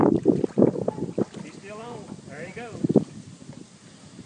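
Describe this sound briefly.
A man wading chest-deep in river water beside a boat: water splashing and sloshing, mixed with wind rumbling on the microphone and muffled voices.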